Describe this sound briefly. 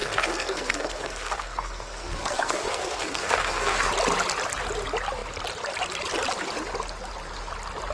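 River current rushing and lapping close to the microphone, with the water's noise swelling louder now and then.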